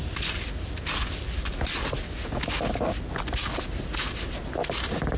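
Footsteps on a forest floor, in an irregular string of short steps, over a steady low rumble.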